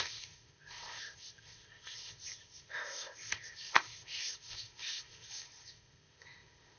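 Hands handling small objects: rustling and rubbing, with a few sharp clicks.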